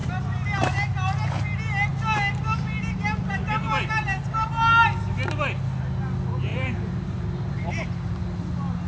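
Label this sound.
voices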